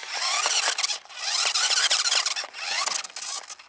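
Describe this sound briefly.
A homemade duct-taped doll contraption squeaking and squealing in irregular high-pitched bursts as its metal canister is turned by hand.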